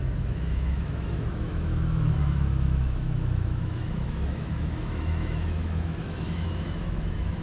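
Low rumble of a passing motor vehicle, swelling for a couple of seconds early on and then easing off. Over it, near the end, a faint whine rises and falls in pitch: the FPV drone's motors in flight.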